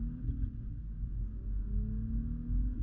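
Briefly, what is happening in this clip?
Audi A5 3.0 TDI V6 diesel, tuned to 333 PS, accelerating hard under full throttle, heard from inside the cabin: a deep rumble with an engine note that climbs steadily.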